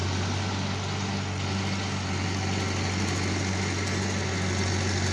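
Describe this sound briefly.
Massey-Harris 22 tractor's four-cylinder engine running steadily as the tractor drives, growing louder in the later part of the clip as it moves nearer.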